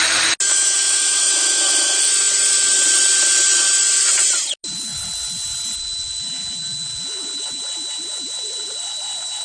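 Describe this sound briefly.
Cordless drill clamped in a vise, spinning a sanding drum against the wooden planks of a model ship hull: a steady motor whine with sanding.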